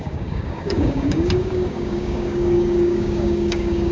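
Level crossing barrier mechanism's motor starting about a second in, dipping briefly in pitch and then running at a steady hum as the barrier booms rise to reopen the road, with a few sharp clicks.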